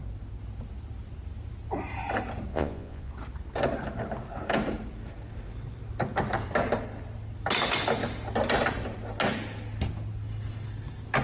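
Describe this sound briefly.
Irregular clicks, knocks and short scrapes of blue Prevost aluminium compressed-air pipe and its fittings being tightened and pressed into wall clips by hand, over a steady low hum.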